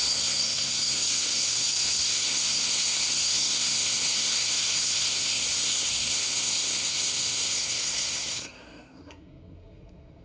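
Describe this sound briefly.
Handheld fiber laser welding gun with wire feed running a fillet weld.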